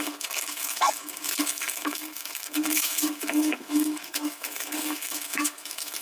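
Plastic parcel wrapping and yellow packing tape being crinkled, peeled and torn open by hand: a run of crackles and rustles. A low hum keeps dropping in and out underneath.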